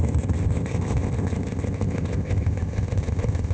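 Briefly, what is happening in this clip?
Camaro drag car's engine idling loudly close by, with a lumpy, pulsing beat.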